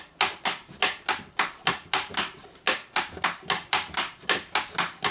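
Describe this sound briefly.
Metal toggle switches flipped by hand in quick succession.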